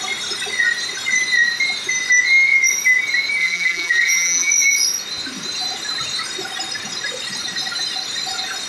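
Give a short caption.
Can palletizer and conveyors running on a canning line, a steady mechanical hum with thin high whines.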